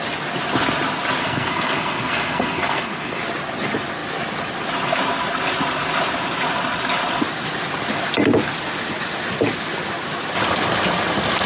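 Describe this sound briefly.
Food sizzling and bubbling in a large steaming pan over a fire, a steady watery hiss. A few sharp knocks cut in.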